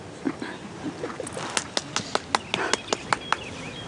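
One person clapping: about ten sharp, even claps, roughly five a second, starting a little before halfway through.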